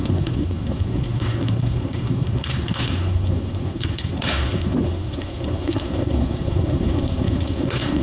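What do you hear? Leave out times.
Fire crackling: irregular sharp pops and snaps over a low, steady rumble of flames.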